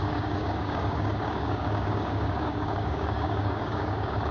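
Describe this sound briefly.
Drag-race car engines, a black Chevy Nova and a white Ford Mustang, idling steadily at the starting line as they wait to restage: a loud, even low rumble with no revving.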